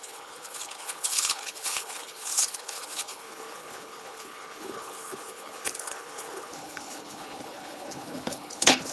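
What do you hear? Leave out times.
Scattered short scrapes, clicks and taps of small hand tools being handled, steel scissor blades among them, over faint steady tones.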